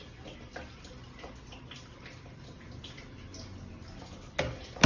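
Fujidenzo JWA-6500 VT top-loading washing machine with water moving and trickling in its tub, and scattered small ticks. Two knocks about four and a half seconds in, half a second apart, the second the louder.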